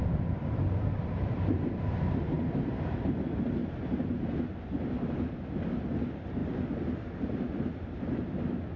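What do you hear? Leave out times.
Freight train of covered boxcars running through a station at speed behind an electric locomotive, with a continuous rumble of wheels on rails and an even beat from the wheels passing over the rail joints.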